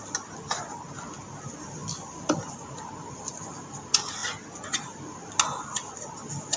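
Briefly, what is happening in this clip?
Scattered light clicks and crackles of plastic bottles being handled: a thin empty water bottle gripped and moved, and the screw cap twisted off a plastic vinegar bottle.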